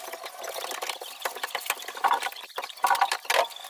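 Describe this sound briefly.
Many small clicks, taps and rubbing sounds from glass perfume bottles and a glass shelf being picked up, wiped with a cloth and set back down by gloved hands.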